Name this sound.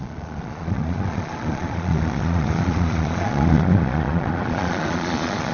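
car engine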